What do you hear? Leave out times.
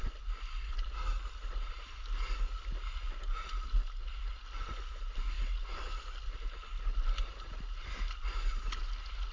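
Stand-up paddleboard paddling through calm water.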